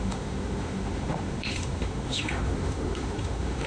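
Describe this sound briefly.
Close-miked eating sounds: scattered wet mouth clicks and smacks of chewing.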